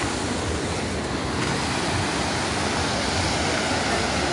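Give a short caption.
Muddy floodwater rushing past in a fast, turbulent current: a steady, unbroken rushing noise.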